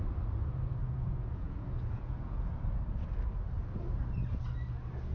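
Steady low rumble of wind and handling noise on a body-worn camera while walking, with a glass shop door opening near the end, its latch giving a sharp click.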